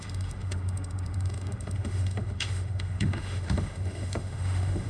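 Handling sounds from landing a fish from a kayak: a steady low hum under a scatter of sharp clicks and knocks, with two louder knocks a little past three seconds in.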